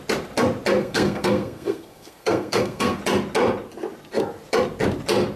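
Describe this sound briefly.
Chisel paring wood from the rebate in the wooden stem of a clinker dinghy, deepening it so the plank end will sit flat.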